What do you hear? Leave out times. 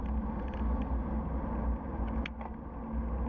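Wind buffeting the microphone of a bicycle-mounted camera, with the steady rush of bicycle tyres rolling on tarmac.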